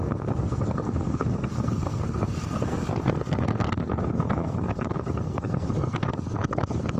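Heavy wind rush on the microphone from a vehicle moving at speed, mixed with road and engine noise.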